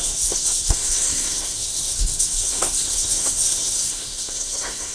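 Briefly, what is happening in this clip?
MG90S micro servos of a small quadruped robot whirring as the robot gyrates its body in circles over its legs.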